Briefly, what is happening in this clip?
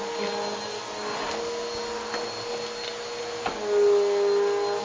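Eureka Maxima bagless upright vacuum running steadily over a rug; its brush roll is broken.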